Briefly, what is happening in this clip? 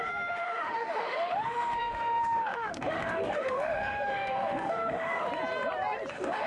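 Crowd of spectators shouting encouragement and cheering runners on, many voices at once, with some clapping.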